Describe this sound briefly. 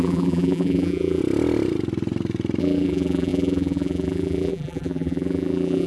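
Dirt bike engine running under load on a trail ride, the revs rising and falling with the throttle and easing off briefly a few times.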